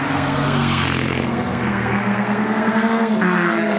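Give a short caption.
Classic racing motorcycles running on the circuit, several engine notes at once rising and falling in pitch as the bikes go by.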